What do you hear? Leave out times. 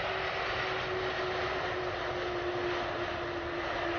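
Airbus A300-600ST Beluga's twin turbofan engines whining as the aircraft rolls along the runway after landing, the main tone sinking slowly in pitch.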